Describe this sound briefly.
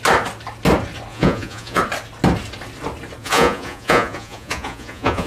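A fork scraping and tapping in an enamel bowl as food is mixed by hand, in irregular strokes.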